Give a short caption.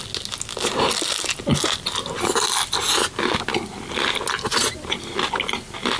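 Close-miked eating of hard corn-shell tacos: crisp crunching bites and steady chewing, with a few louder crunches as the shells break.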